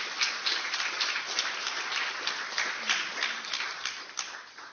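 Audience applauding: many people clapping for several seconds, dying away near the end.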